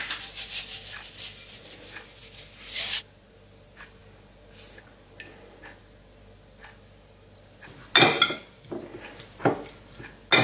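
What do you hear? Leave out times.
Kitchen utensils and dishes clinking and clattering as food is prepared.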